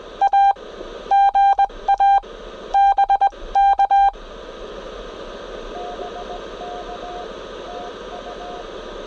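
Morse code sidetone: a loud, steady high tone keyed in quick dots and dashes, in several groups, as a CW message is sent on a ham radio transceiver. It stops about four and a half seconds in. The receiver's hiss follows, with a faint Morse reply from the other station just audible in the noise, the volume kept low.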